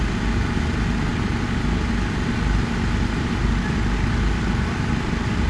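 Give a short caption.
Steady low outdoor background rumble with no firework bursts, like open-air ambience or a distant engine or generator running.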